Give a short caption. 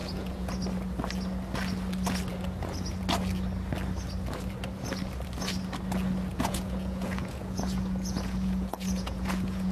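Footsteps of a person walking on brick paving, with a bird chirping repeatedly in short high notes through most of the stretch and a steady low hum underneath.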